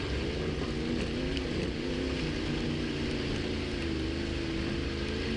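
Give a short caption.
A race Jeep's engine revving hard and dropping off again and again, heard from inside the gutted cab.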